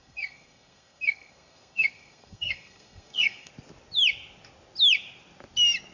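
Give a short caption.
Osprey calling.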